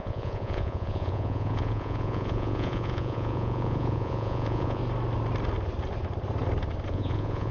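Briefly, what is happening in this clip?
Small motorbike engine running steadily at low speed while riding along a rough village lane, with a few light knocks from the bumps.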